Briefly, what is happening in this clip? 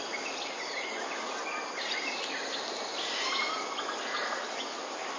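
Birds calling at a communal roost, many short calls scattered throughout over a steady high-pitched insect drone.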